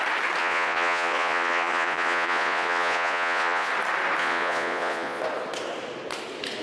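Spectators applauding in the hall, with a dense patter of clapping that fades away over the last two seconds. A couple of separate claps stand out near the end.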